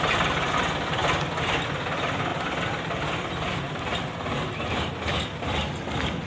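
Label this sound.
tractor engine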